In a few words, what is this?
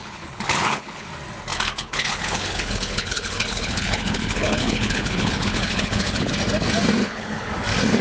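truck engine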